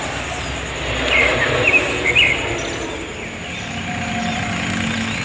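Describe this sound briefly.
Outdoor rice-paddy ambience.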